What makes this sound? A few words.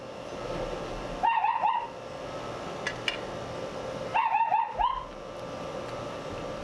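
pet animal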